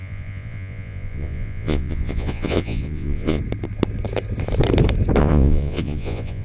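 ATV engine running steadily, with scattered knocks and clatter, and a louder rush of noise about four and a half seconds in that lasts about a second.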